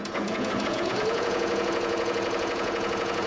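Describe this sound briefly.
Ricoma MT-1501 15-needle embroidery machine stitching: a few uneven clicks as it starts.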